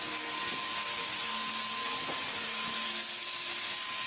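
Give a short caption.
Sheep-shearing handpieces driven from overhead gear running at work: a steady high hiss with a thin steady whine.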